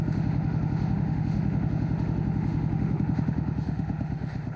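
A small vehicle engine running steadily with a fast, even pulse, easing off a little about three and a half seconds in.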